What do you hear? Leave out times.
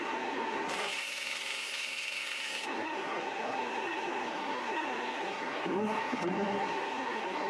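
Steel frame of a Wilton C-clamp pressed against a spinning abrasive sanding drum, a loud steady grinding hiss that shifts in tone as the work is moved, grinding down and polishing the forging.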